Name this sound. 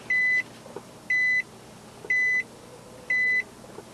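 reversing beeper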